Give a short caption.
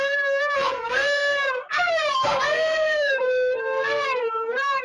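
Two Siberian Huskies howling together in long, wavering howls.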